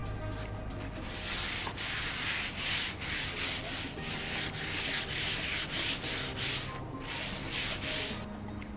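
Paper towel rubbed briskly back and forth over an oiled wooden chopping board, wiping off surplus mineral oil, in quick swishing strokes about two a second. The rubbing starts about a second in and stops about a second before the end.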